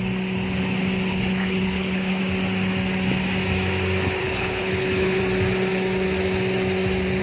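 A steady low electrical-sounding hum with a fainter higher tone over a light hiss.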